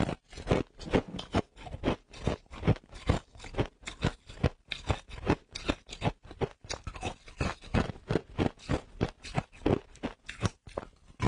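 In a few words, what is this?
ice chewing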